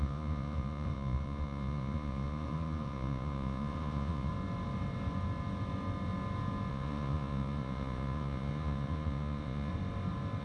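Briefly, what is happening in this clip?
Rolls-Royce Trent 800 turbofan on a Boeing 777 running at low taxi power, heard from inside the cabin: a steady whine of several tones over a low rumble.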